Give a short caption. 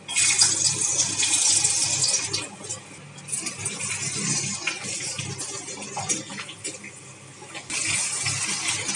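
Hot oil sizzling as pieces of food deep-fry in a kadai.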